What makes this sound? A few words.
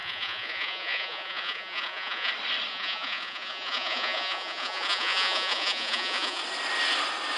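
jet airliner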